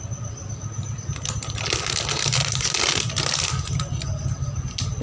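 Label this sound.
plastic bag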